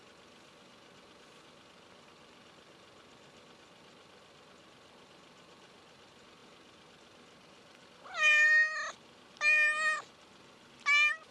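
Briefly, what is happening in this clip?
Hungry ginger stray cat meowing.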